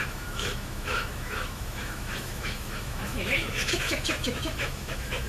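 A dog panting steadily close to the microphone, about two pants a second.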